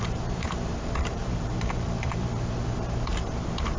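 Computer keyboard arrow keys pressed one at a time, giving about a dozen short clicks at uneven spacing, often in close pairs, as a layer is nudged into place. A steady low hum runs underneath.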